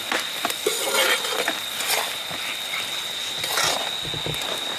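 Sugar syrup boiling and frothing in an iron kadhai as an iron ladle stirs it: a soft bubbling hiss with a few sharp clicks and knocks of the ladle against the pan, most of them in the first two seconds. A steady high insect note runs underneath.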